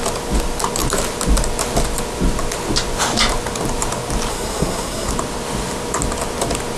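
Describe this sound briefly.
Typing on a laptop keyboard: a quick, irregular run of key clicks, with a few louder taps now and then.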